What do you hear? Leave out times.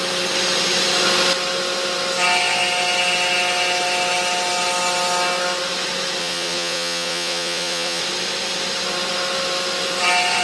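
A CNC 3018 Pro Max desktop router's spindle motor runs steadily while a 2.5 mm two-flute end mill cuts an acrylic rod in passes along the Y axis.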